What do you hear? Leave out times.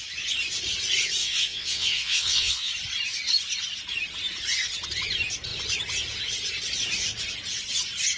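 A flock of budgerigars chattering and warbling without a break: a dense, high twittering.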